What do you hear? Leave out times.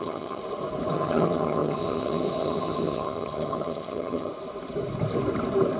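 Scuba diver breathing through a regulator underwater.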